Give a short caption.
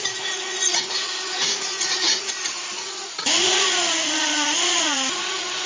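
Angle grinder with a wire wheel brush running and scrubbing rust off steel fan parts: a steady whine with a scratchy hiss over it. The pitch sags and wobbles whenever the brush is pressed into the metal.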